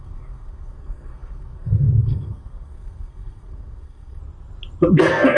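A person coughing loudly near the end, after a shorter, softer low vocal sound about one and a half seconds in, over a low steady hum.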